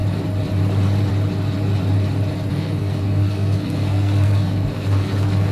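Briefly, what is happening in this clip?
Vintage Hoover 1321A single-tub washing machine switched on and running its pulsator: a steady low electric motor hum over hot soapy water churning and sloshing in the tub.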